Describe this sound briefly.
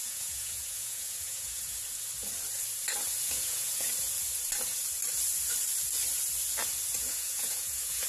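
Chicken pieces with garlic and onion sizzling steadily in hot oil in a non-stick wok.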